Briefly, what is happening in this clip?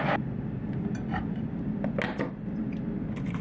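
Kitchen cooking sounds.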